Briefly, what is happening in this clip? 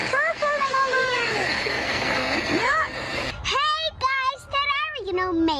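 Countertop blender running steadily as it blends berries into a purple mixture.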